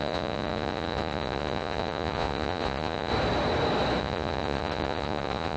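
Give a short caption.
Steady machinery noise of a research reactor facility.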